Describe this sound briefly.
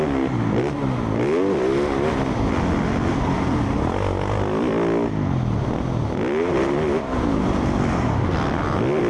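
Motocross bikes racing, their engines revving up and dropping back again and again, several overlapping.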